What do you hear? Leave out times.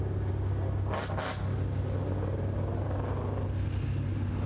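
A car engine running at a steady low idle.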